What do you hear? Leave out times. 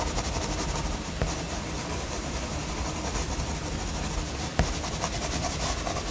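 Mechanical pencil scratching on sketchbook paper.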